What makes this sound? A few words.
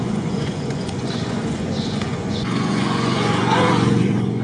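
motorcycle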